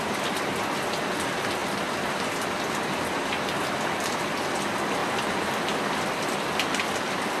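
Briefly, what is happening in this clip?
Steady autumn rain falling, an even hiss with scattered sharp ticks of single drops striking nearby surfaces.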